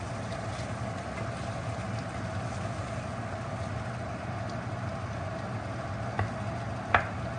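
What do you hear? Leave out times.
Tomato sauce sizzling and bubbling in a hot frying pan around browned meatballs, over a steady hum.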